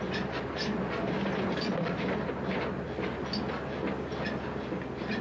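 Interior of an old bus under way: a steady low engine and road noise with constant irregular rattling and clacking of the body, seats and window frames.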